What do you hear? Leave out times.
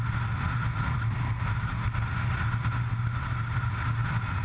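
Road vehicle cruising at a steady speed on a highway: an unbroken engine drone with a steady rush of road and wind noise, no change in speed.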